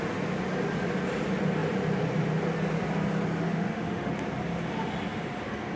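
Metro station escalator running: a steady machine hum and rumble that eases slightly about three and a half seconds in.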